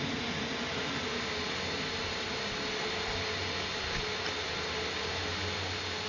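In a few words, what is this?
drone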